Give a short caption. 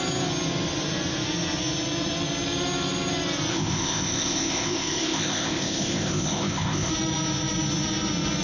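Parrot Anafi quadcopter hovering close by, its propellers giving a steady whine whose pitch wavers slowly up and down as the drone drifts about, unable to hold its position.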